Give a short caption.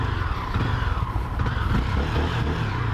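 Motorcycle engine running at low speed in city traffic, heard from the rider's seat, with a steady low rumble.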